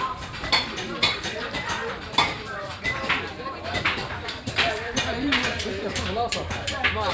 Souk Haddadine, Marrakesch, Marokko - metal workers, ambience
the souk of the metal worker seems to be separated in two areas, one for making the goods, the other one for selling them. the former is indeed more private and less decorative. however, workers are busy all over the place.
(Sony PCM D50, OKM2)
Marrakesh, Morocco